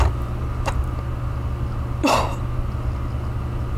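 A single short throat-clear about two seconds in, following a faint click, over quiet room tone with a low hum.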